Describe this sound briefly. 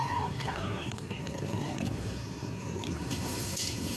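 Cats eating a crunchy snack off concrete.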